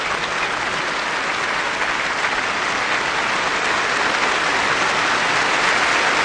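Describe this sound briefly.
Theatre audience applauding.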